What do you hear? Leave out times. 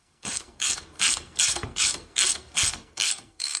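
Bearings being tapped into a steel drive bracket with a hammer and brass drift.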